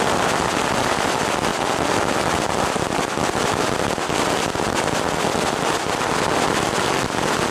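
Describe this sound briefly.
Long strings of firecrackers going off on the road in a dense, continuous crackle of rapid bangs, with no pause.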